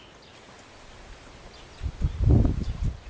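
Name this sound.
bird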